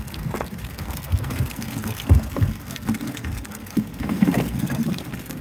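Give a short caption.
Water splashing and dripping off a wire catfish net as it is hauled and handled in a boat, with scattered clicks and a few dull knocks.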